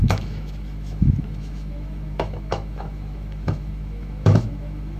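A few scattered clicks and knocks from handling the bench wiring setup: a low thump at the start, another about a second in, then light clicks and one sharper click about four and a half seconds in, over a steady low hum.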